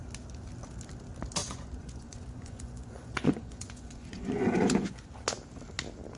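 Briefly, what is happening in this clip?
Wood fire burning fiercely, crackling with frequent sharp pops over a steady low rumble.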